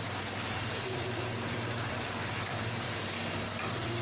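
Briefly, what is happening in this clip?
Hot oil sizzling steadily in a pan of basmati rice and whole spices just covered with warm water, easing off slowly.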